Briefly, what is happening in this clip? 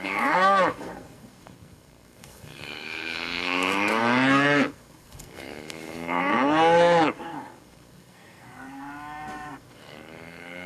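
Cattle mooing.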